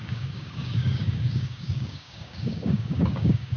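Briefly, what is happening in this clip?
Outdoor farm ambience: a low, uneven rumble, scattered clicks and knocks, and a few faint farm-animal calls.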